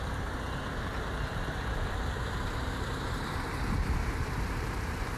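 Steady low rumble of a heavy truck's engine running, with a brief thump about four seconds in.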